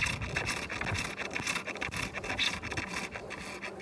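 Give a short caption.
Turning tool cutting a wooden stool leg on a foot-powered pole lathe.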